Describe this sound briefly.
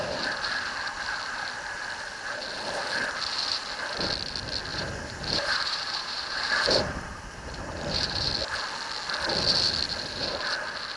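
Wind rushing over a helmet camera and water splashing, with a few short knocks, as a kitesurfer moves through shallow surf.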